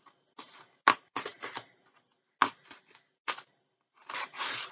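A cardboard subscription box being opened and its packaging handled: a string of short scrapes and taps, the loudest about a second in, then a longer rustle about four seconds in.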